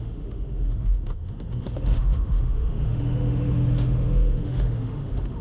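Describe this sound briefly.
2008 Audi A4 B8's 3.0 TDI V6 diesel engine pulling under way, heard from the cabin with road and tyre rumble.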